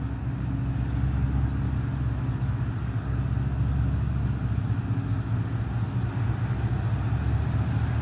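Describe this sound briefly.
Low, steady diesel engine rumble with a hum, slowly growing louder: a diesel locomotive approaching before it comes into view.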